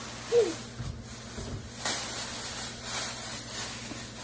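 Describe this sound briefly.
Thin plastic grocery bags rustling and crinkling as groceries are pulled out of them.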